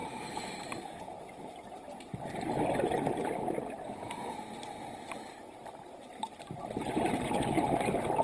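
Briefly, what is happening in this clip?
Scuba diver breathing through a regulator underwater.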